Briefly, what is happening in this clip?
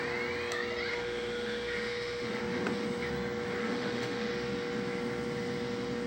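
Aquarium pump equipment running: a steady mechanical hum with a constant whining tone over a hiss of moving air and water.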